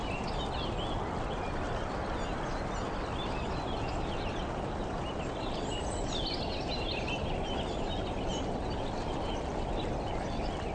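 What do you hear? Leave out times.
Steady rush of wind and road noise on a moving camera.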